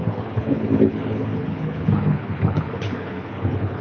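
Rear liftgate of a small van being swung up open, over a continuous low rumble; a couple of faint clicks near the end.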